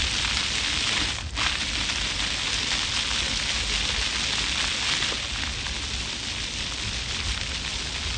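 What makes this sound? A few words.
fountain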